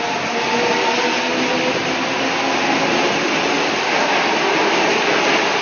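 Toei 5300-series subway train running alongside a station platform, its traction motors whining in several tones that slowly fall in pitch as it slows, over a steady hiss of heavy rain. The sound grows louder as the cars come past.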